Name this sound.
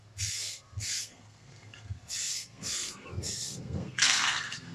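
spray paint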